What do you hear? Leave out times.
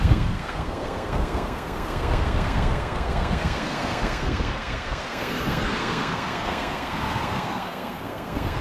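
Sea water rushing and splashing along the hull of the Exploration 52 sailing yacht under sail, with wind buffeting the microphone in gusts.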